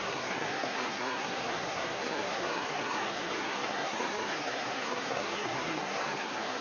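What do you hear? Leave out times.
A steady, even rushing hiss that holds the same level throughout, with no distinct events or tones in it.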